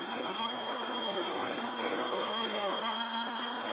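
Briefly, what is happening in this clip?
Bixler foam RC plane's electric pusher motor and propeller whining over rushing wind, picked up by the onboard camera.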